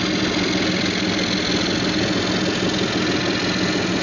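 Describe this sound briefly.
YTJ 1200C flat jig saw machine running steadily, its vertical blade reciprocating rapidly as it cuts a wooden die board along the marked outline.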